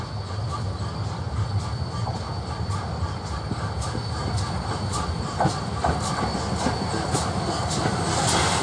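BR(W) 'Modified Hall' 4-6-0 steam locomotive No.7903 Foremarke Hall approaching with a goods train, its sound growing steadily louder as it nears. A low rumble carries a regular rhythmic beat that becomes sharper and stronger near the end.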